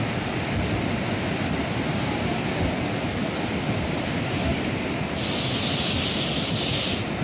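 Muddy floodwater rushing and churning through a swollen river in flash flood, a steady noisy rush with a louder hiss for about two seconds past the middle.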